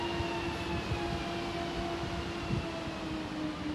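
Electric multiple unit running along the track, its traction motors giving a steady whine of several tones that slowly falls in pitch, over the rumble of the wheels on the rails.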